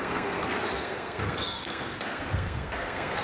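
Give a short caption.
Squash rally: the ball cracks off rackets and walls in a quick, irregular series of sharp knocks, with shoes squeaking briefly on the hardwood court floor now and then, over spectators talking.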